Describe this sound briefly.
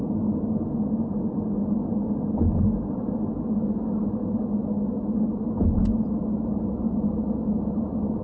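Steady road and engine noise of a car heard from inside the cabin, with a low hum, driving over a bridge.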